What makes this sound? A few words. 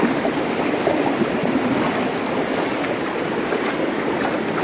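stream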